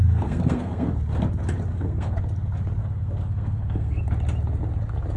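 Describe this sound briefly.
Off-road 4x4 engine running at low revs.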